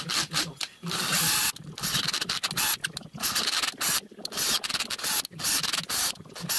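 Cordless drill driving an 8BA taper tap, cutting threads in metal bolt holes in short, irregular bursts of scraping.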